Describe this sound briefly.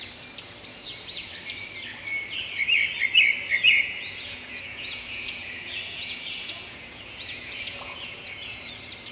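Birds chirping and singing.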